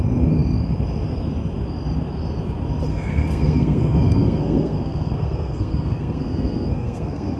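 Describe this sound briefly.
Outdoor ambience.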